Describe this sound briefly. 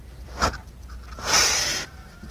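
Scratchy rustling and light tapping in an egg incubator where chicks are hatching.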